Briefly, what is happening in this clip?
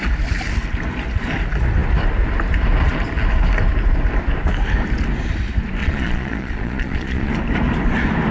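Wind noise on the microphone over choppy water lapping around a small kayak, with a few light knocks.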